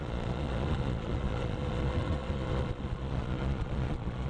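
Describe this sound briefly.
Motorcycle engine running at road speed, its pitch slowly rising and falling with the throttle through the bends, over a steady rush of noise.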